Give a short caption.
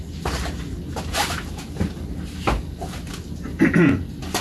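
Handling noises and light knocks.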